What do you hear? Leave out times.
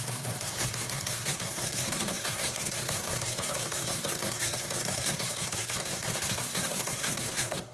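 Teletype Model 15 printing the CP/M sign-on message: a fast, continuous mechanical clatter of its typing and carriage mechanism over the hum of its running motor.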